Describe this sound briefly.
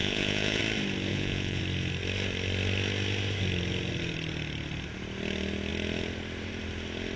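Kawasaki KSR motorcycle engine heard from the rider's seat, its pitch rising and falling again and again as it speeds up and slows down. Wind rushes over the microphone.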